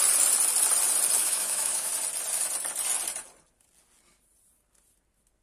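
Carriage of a punch-card home knitting machine pushed along the needle bed, knitting one row: a steady mechanical run lasting about four seconds that stops abruptly.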